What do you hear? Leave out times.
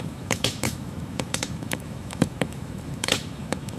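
Open fire crackling, with sharp irregular pops over a faint low hiss.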